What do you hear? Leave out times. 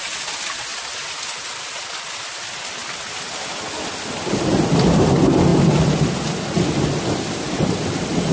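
Steady soft rain on a zinc sheet-metal roof.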